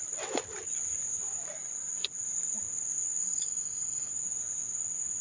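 Insects chirring steadily at one high pitch, faint, with a couple of faint short clicks about half a second and one and a half seconds in.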